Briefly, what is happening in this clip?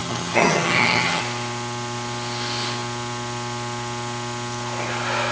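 Steady electrical mains hum.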